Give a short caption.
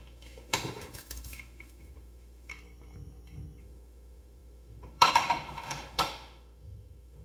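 Ingredients tipped from plates into an empty aluminium pressure cooker, with dishes clattering against the metal pot. The clatter comes in four short bursts.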